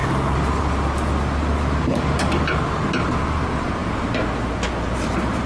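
A ratchet on a long extension being worked on a steering gear mounting bolt to snug it down, giving a handful of sharp, irregularly spaced metallic clicks and knocks over a low background hum.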